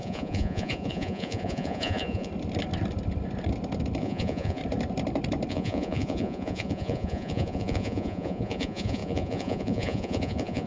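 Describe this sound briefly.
Fishing reel being wound as a hooked fish is played and brought up to a small boat, over a steady low rumble.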